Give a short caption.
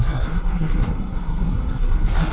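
Low, steady road rumble heard from inside a moving car.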